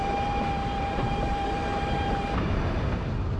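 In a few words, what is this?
train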